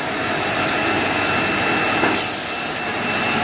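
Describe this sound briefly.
Automatic band saw jumbo-roll toilet paper cutting machine running.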